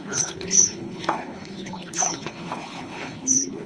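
Water sloshing and splashing in a steel bowl as a hand rubs and swishes bunches of cluster figs to wash off their sticky sap. Several short, high chirps of a small bird sound through it.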